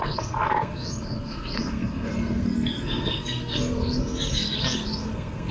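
Small birds chirping, with quick falling calls and fast runs of short high notes. A sharp click and a brief rustle come within the first second.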